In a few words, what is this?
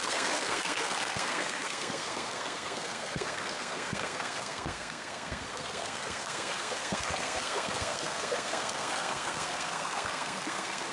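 creek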